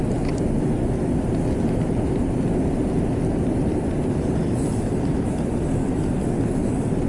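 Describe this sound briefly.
Steady low rumble of background room noise.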